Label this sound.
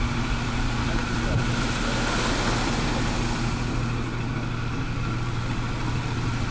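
waves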